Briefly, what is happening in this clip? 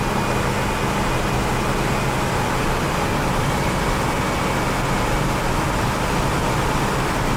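Cab interior of a 2006 Ford Super Duty pickup with its 6.0 L Power Stroke turbo-diesel pulling hard under full throttle while towing a trailer, accelerating from 60 toward 70 mph, mixed with steady tyre and road noise. A faint steady high whine runs over the engine note.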